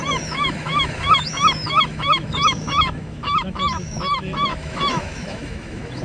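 Juvenile herring gull begging from an adult: a rapid series of short, repeated calls, about three a second, with thin high whistles over them, stopping about four and a half seconds in.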